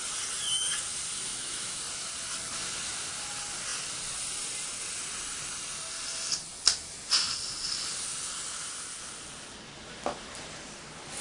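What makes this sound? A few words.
dental suction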